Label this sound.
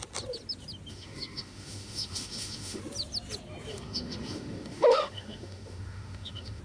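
chicken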